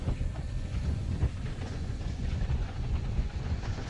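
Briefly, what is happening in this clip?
Commencal Clash mountain bike descending a dry dirt and gravel trail at speed: a steady, loud low rumble of wind on the microphone and tyres rolling over loose dirt.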